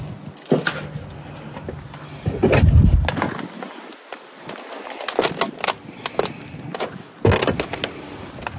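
Scattered light crackles of dry leaves and knocks from corrugated sheet-metal roofing as someone works and moves along a roof gutter, with a dull thud about two and a half seconds in and a sharp knock about seven seconds in.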